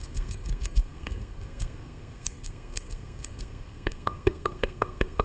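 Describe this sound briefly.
Small metal scissors snipping close to the microphone: a quick run of sharp clicks, many with a brief high ring.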